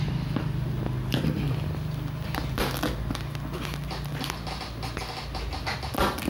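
Packing tape on a cardboard box being picked at and torn open with a small metal tool: irregular crackles, scrapes and clicks of tape and cardboard, a few sharper snaps among them.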